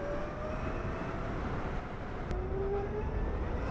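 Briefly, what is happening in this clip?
Zero FX E electric motorcycle accelerating from low speed: the electric motor whines, rising steadily in pitch as the bike picks up speed, under wind and road noise that grows louder.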